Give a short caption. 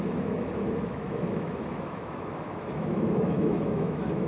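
Low, steady rumble of wind buffeting the microphone, with a few faint clicks.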